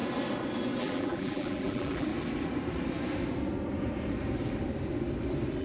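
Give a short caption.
Jet airliner engines at takeoff thrust: a steady, loud roar as the aircraft climbs out.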